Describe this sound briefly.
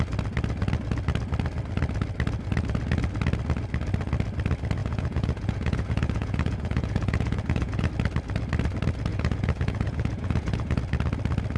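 Harley-Davidson Forty-Eight's air-cooled V-twin running through loud Vance & Hines exhausts under way, a rapid, unbroken stream of exhaust pulses.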